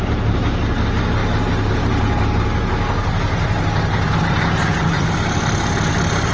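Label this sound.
diesel engine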